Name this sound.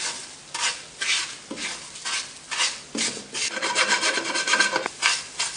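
frying pan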